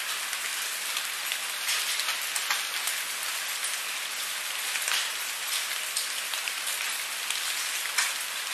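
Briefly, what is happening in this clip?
Steady rain falling on a hard surface: an even hiss with frequent sharper individual drop hits.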